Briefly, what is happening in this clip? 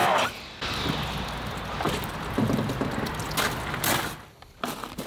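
Electric pressure washer running in several stretches, its motor humming steadily with the hiss of the spray, the pitch of the hum changing between stretches.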